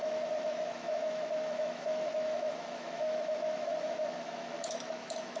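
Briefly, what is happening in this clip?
Morse code (CW) on the 20-metre amateur band from a radio transceiver: a keyed, mid-pitched tone over steady band hiss.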